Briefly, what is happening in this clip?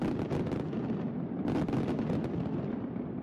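Aerial firework shells from a Pirotecnia Caballer FX display bursting in a loud, dense barrage: a continuous rattle of crackle and bangs.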